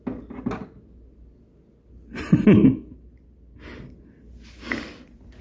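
A few short, breathy bursts of a person's voice separated by quiet gaps. The loudest, about two seconds in, is a soft exclaimed 'ta-da'.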